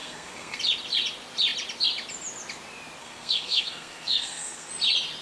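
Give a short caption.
Small birds chirping.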